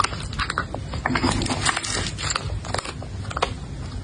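Cat chewing dry kibble: dense, irregular crisp crunches.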